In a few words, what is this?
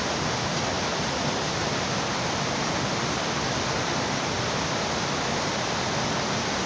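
ambient noise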